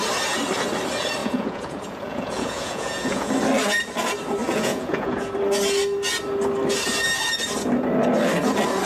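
Class 108 Derby Lightweight diesel multiple unit rolling past at low speed: wheels rumbling and clattering over the rail joints, with short metallic wheel squeals, the longest about halfway through.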